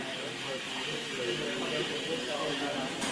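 Indistinct voices talking in the background over a steady hiss, with a single sharp click about three seconds in.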